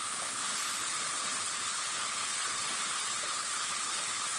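Loud, steady hiss of compressed air through the vacuum former's pneumatic tool delivery valve as its air cylinder drives the lower table.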